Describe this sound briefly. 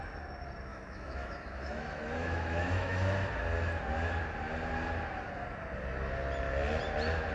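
A motor vehicle's engine running nearby, with a steady low hum and a pitch that wobbles up and down, growing slowly louder.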